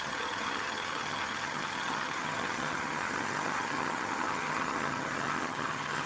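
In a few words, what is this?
air pump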